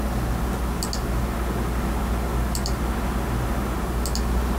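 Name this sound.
computer mouse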